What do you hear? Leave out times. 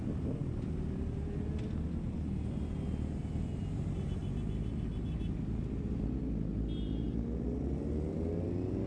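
Motorcycle engine under acceleration, its pitch rising steadily as the revs climb.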